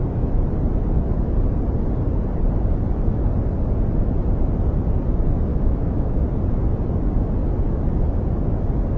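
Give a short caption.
Steady brown noise: a deep, even rush of noise with most of its weight in the bass and little in the treble, unchanging throughout.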